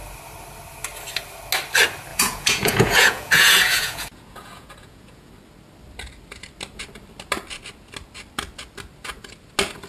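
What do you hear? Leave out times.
Scissors snipping through a flattened cardboard toilet-paper tube: runs of quick, crisp cuts, with quieter stretches of small ticks and handling between.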